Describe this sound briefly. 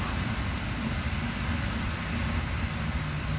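City bus driving, heard from inside near the front: a steady engine hum with road and tyre noise, the engine note shifting as it changes speed.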